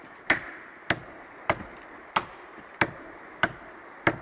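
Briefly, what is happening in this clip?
Axe chopping into a standing tree trunk.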